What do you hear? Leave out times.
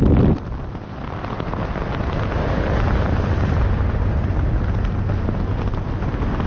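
Wind rushing over a parachutist's helmet camera during the canopy descent.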